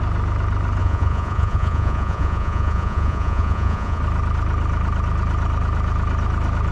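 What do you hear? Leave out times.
Farm tractor's diesel engine running steadily as the tractor drives along a muddy farm track.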